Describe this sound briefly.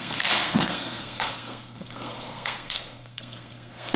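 A towel rustling as it is smoothed out, and small metal tools being handled and set down on it with sharp clicks and knocks.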